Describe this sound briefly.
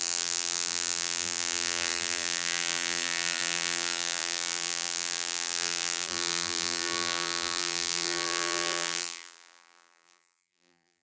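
Electric chainsaw cutting through old wooden floorboards, its motor pitch wavering under the load.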